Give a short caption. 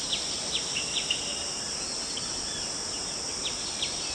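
Steady high-pitched insect chorus.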